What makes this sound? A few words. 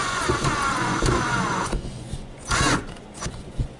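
cordless drill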